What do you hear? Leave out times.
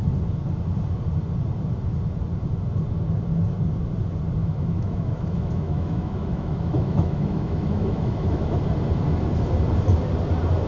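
Duewag B80C light-rail car running on the rails.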